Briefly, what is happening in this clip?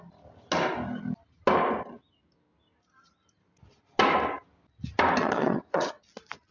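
Blade of a kunai forged from leaf-spring steel chopping into wood.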